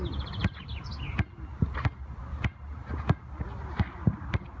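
A basketball bouncing on an outdoor hard court in a steady dribble, sharp knocks about one and a half a second. A bird gives a quick run of high chirps near the start.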